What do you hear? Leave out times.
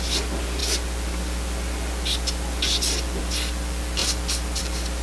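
Flat bristle brush loaded with oil paint being stroked across paper: a dozen or so short brushing swishes, some in quick pairs, over a faint steady hum.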